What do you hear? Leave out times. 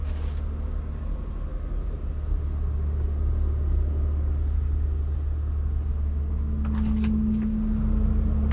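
Deutz-Fahr 8280 TTV's 6.1-litre six-cylinder twin-turbo diesel idling, heard from inside the cab: a steady low drone with a hum, and a few short clicks.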